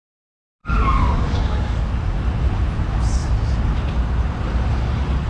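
Steady low rumble of road traffic or a running vehicle, starting abruptly about half a second in.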